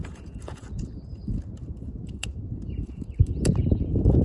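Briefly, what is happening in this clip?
Dry twigs and thin branches snapped by hand, a few sharp cracks.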